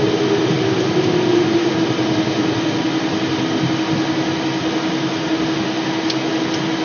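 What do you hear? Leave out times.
Cockpit noise of a Cessna Citation Excel taxiing off the runway after landing: the steady hum and air rush of its PW545 turbofans at low power and the cabin air.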